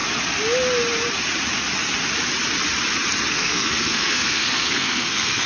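Small waterfall pouring and splashing over rock ledges, heard close up as a steady, loud rush of water.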